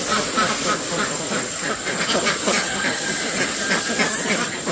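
Unhusked rice grains rustling and pattering as they are scooped from a woven plastic sack and spread by hand over a bamboo tray, with poultry calling faintly in the background.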